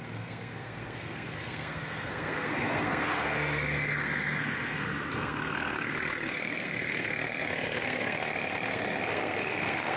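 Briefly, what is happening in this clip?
Vehicles passing on the road over a bridge.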